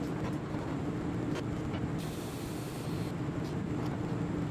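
TIG welding arc on a stainless steel exhaust pipe and V-band flange: a steady buzzing hiss with a low hum, as the hole beside the weld is filled in.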